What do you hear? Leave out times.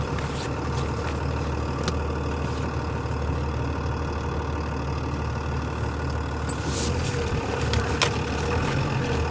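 A vehicle engine idling steadily, with a few light clicks and knocks now and then.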